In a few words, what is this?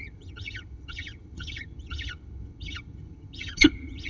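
falcon chick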